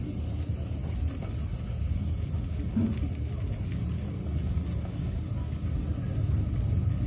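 Curry powder poured into hot oil in a pot, sizzling faintly as it toasts: the "burning the curry" step of Jamaican curry. A steady low rumble runs underneath and is the loudest sound.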